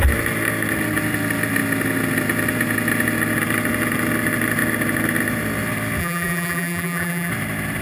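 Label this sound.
snowmobile engine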